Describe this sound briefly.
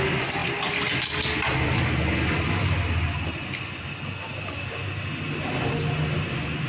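Water sloshing and dripping in a steel pot as boiled chicken feet are lifted and moved with chopsticks.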